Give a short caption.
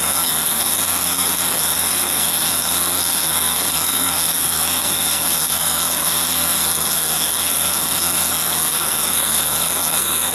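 Cox two-stroke glow engine turning a propeller, running steadily at low throttle with its exhaust throttle ring closed.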